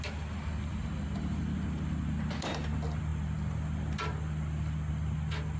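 A few short sharp clicks as the push-on wire connectors are pulled off a microwave oven magnetron's terminals, the loudest about two and a half seconds in, over a steady low drone.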